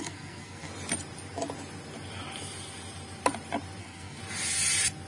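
A few faint clicks and taps, then a short hissy rustle about four and a half seconds in, over a low steady hum. This is handling noise as multimeter probes are positioned on an amplifier circuit board.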